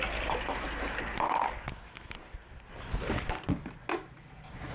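Handling noise in a kitchen: a scatter of sharp knocks and clicks, with the loudest knock about one and a half seconds in and another cluster about three and a half to four seconds in.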